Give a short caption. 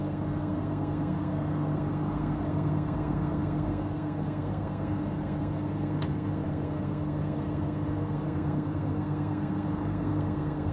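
Bosch Serie 6 front-loading washing machine spinning its drum on a drain-and-spin cycle.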